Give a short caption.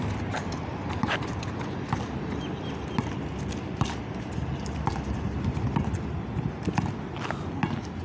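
Basketball being dribbled on asphalt.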